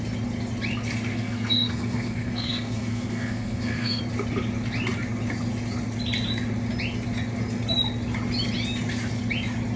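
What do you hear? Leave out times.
Many caged canaries calling with short, scattered chirps, some louder than others, over a steady low electrical hum.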